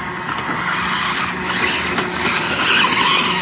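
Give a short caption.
Electric motor of a Reely radio-controlled dirt bike whining in surges as it is driven on a gravel lane, with its tyres crunching and skidding on the grit.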